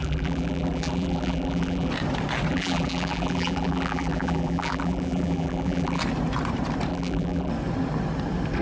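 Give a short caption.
Crisp crackling and snapping of cabbage leaves being torn off a whole head, with scattered clicks and knocks on a wooden cutting board.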